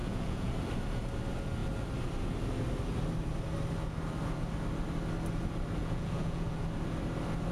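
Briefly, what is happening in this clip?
Lotus Elise engine running hard at track speed, heard from inside the cabin over steady road and tyre noise.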